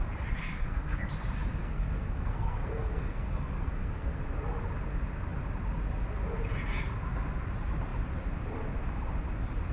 Frogs sound, Insects sound, Birdsong, Traffic Sound, Aircraft flying through